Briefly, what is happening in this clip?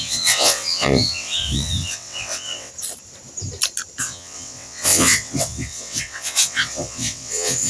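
Cooked crab shells cracking and snapping as they are broken open and eaten, a string of sharp cracks.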